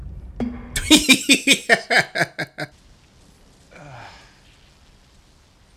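A person laughing hard: a quick run of about ten 'ha' bursts, falling in pitch, starting about half a second in and lasting under two seconds, followed by a short faint sigh.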